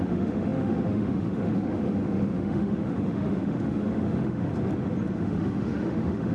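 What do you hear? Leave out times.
Steady, loud rumble of an Airbus A320's engines and airflow heard from inside the cabin as the airliner rolls down the runway after landing.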